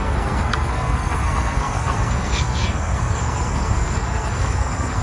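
Steady low outdoor background rumble with a few faint ticks, about half a second in and around two and a half seconds in.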